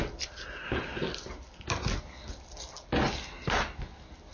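Knife knocking against a plastic cutting board while a chicken thigh is deboned: a scattering of short, sharp knocks about a second apart, the loudest two close together about three seconds in.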